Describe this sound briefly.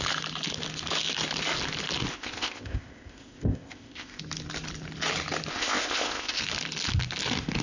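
Trading card packs being torn open and their wrappers crinkled, in long stretches of crackling, with a few sharp knocks in between.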